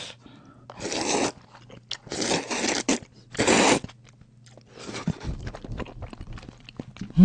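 Noodles from a bowl of cream jjamppong slurped loudly four times in quick succession, then chewed with soft wet clicks. Near the end comes a short vocal hum that rises and falls in pitch.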